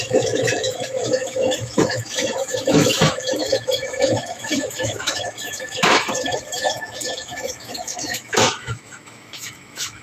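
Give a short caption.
Pot of chicken and vegetable stew bubbling as it simmers.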